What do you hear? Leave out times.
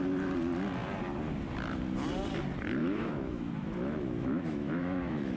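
Motocross bike engine at full race pace, heard close up from the bike.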